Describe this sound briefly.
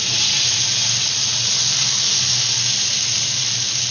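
Baked chicken legs sizzling in hot butter in a nonstick pan: a steady, high frying hiss that starts suddenly as the chicken goes in.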